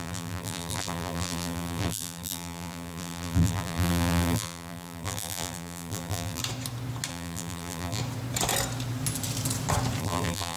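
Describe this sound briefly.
Scattered clicks and clinks of a screwdriver and small metal and plastic parts on a dishwasher drain pump and motor assembly, as the drain solenoid is taken off one pump and fitted to the other. A steady low hum runs underneath.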